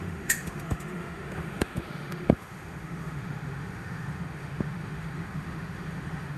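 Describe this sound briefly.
A steady low mechanical hum, with scattered sharp clicks and knocks from handling kitchenware and the phone.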